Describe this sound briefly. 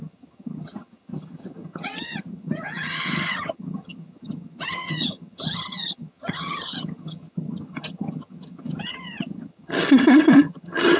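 Week-old kittens mewing: short, thin, high-pitched squeaks scattered throughout.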